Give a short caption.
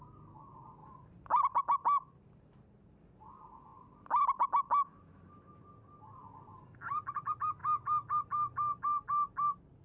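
Zebra dove (perkutut) cooing.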